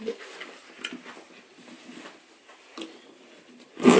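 Rustling and small clicks of a full-face respirator with twin filter cartridges being pulled over the head and its straps adjusted, against the rustle of a disposable coverall. Near the end comes a short, loud rush of noise.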